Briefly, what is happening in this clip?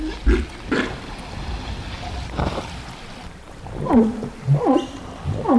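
Humpback whale vocalizations recorded underwater: a string of separate calls.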